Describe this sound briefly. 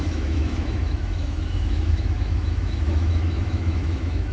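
1986 Fleetwood Southwind motorhome's engine running with a steady low rumble, heard from inside the cab as it drives slowly.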